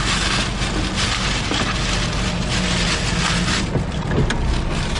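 Plastic bag crinkling and rustling as it is handled, with scattered sharp crackles, over the steady low hum of an idling car.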